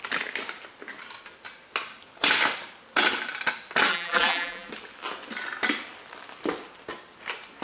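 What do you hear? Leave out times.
Leather lace-up boots stomping on and grinding the broken pieces of a plastic toy car against a board, giving a string of sharp cracks, crunches and scrapes at uneven intervals.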